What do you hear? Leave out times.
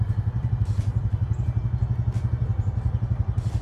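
ATV engine idling steadily.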